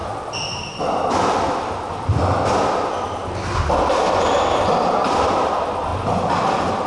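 Racketball ball being struck by a racket and knocking off the court walls and floor, sharp hollow impacts with the loudest about two seconds in, over indistinct voices.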